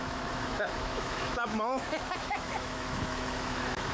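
Concrete mixer truck's engine running steadily, a constant hum while concrete is discharged down its chute.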